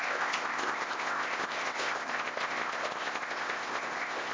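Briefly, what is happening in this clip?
Audience applauding.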